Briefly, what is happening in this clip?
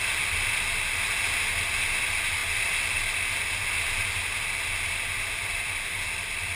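Steady wind and road noise picked up by a hood-mounted GoPro on a moving car, with a low rumble under a hissing rush.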